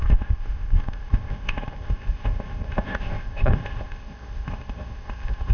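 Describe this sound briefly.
Mountain bike descending a dirt forest singletrack: tyres rumbling over dirt and roots, with frequent sharp knocks and rattles from the bike over bumps and wind buffeting the GoPro's microphone.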